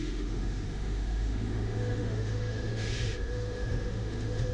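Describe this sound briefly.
Cat 914G wheel loader's diesel engine running while the loader drives with a bucket of snow, heard from inside the cab.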